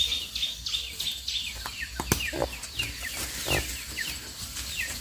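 Birds chirping over and over in short, falling chirps, with a sharp click a little under halfway through.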